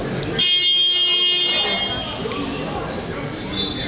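Basketball scoreboard horn sounding once, a steady buzzing tone lasting about a second and a half, over the chatter of voices in a gym. A brief high tone follows near the end.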